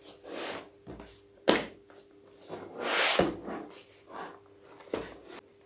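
Cardboard product box being handled and opened: rustling and scraping of the cardboard, with a sharp knock a little under one and a half seconds in and a longer scrape a second or so later.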